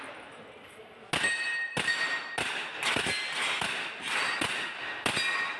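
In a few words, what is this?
gunshot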